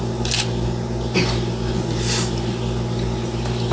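A few faint short clicks over a steady low hum, with no speech.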